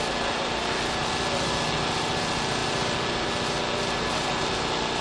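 Steady background drone of a running engine or machine, with an even hiss and constant loudness.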